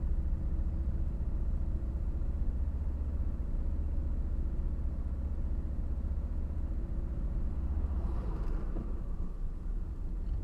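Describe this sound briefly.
Truck engine running with a steady low rumble, heard from inside the cab while driving slowly.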